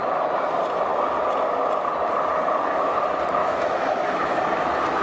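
Model diesel-hauled train running around a layout, a steady rolling hum, blended with the steady background noise of a busy exhibition hall.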